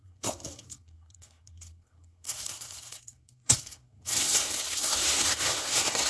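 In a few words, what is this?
aluminium foil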